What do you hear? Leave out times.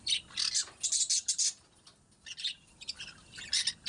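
Lovebirds chirping and squawking: a rapid, almost unbroken string of short, sharp, high-pitched calls with a few brief lulls.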